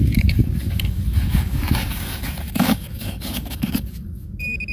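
Hands and a probe scraping and digging in dry sandy soil, with many small gritty scrapes and clicks. Near the end a metal detector pinpointer gives a steady high beep, signalling metal in the hole.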